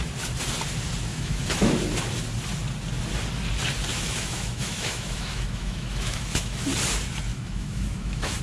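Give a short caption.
Plastic bags and bags of chips crinkling and rustling in irregular bursts as they are grabbed and shifted in a dumpster.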